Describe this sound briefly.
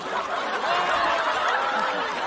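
A large studio audience laughing together.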